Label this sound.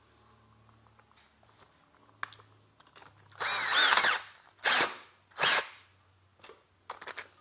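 power drill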